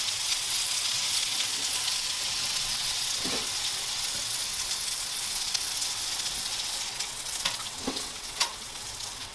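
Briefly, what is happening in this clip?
Marinated vegetable skewers sizzling in a little olive oil on an electric griddle: a steady frying hiss with a few scattered small pops.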